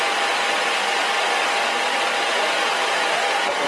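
Steady hissing background noise with a faint high hum running through it; no separate knocks or voices stand out.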